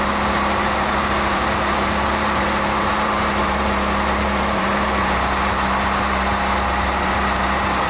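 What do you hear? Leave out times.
Mitsubishi PS100 four-cylinder diesel truck engine, fitted as a boat's inboard, running at a steady speed.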